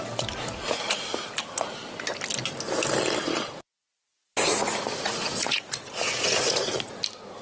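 People slurping and chewing strips of dried tofu in chicken broth: a run of wet smacks and short clicks, broken by a moment of dead silence about halfway.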